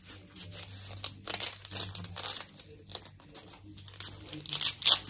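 Hook-and-loop (Velcro) tape being pulled apart, several rasping rips, the loudest about four and a half seconds in.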